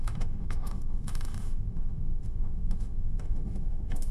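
Light metallic clicks and taps of a screwdriver and small metal parts as a PXIe module's metal front bracket is unscrewed and lifted off, with a short rattle about one and a half seconds in.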